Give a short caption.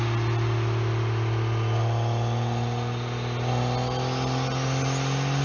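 Diesel engine of a Dodge Ram pickup under load on a chassis dyno, running loud and steady.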